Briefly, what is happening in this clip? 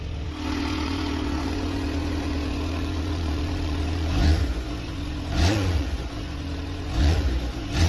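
Kawasaki Z H2's supercharged 998 cc inline-four idling.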